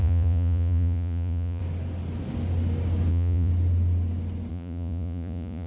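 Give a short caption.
Stadler GTW diesel-electric train pulling away.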